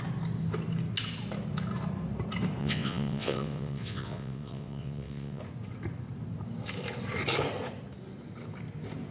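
A person biting and chewing juicy fresh pineapple close to the microphone: wet chewing with many small clicks, and one louder, longer burst about seven and a half seconds in.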